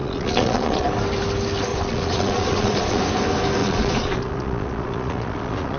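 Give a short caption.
Petrol flames burning on a gingerbread man.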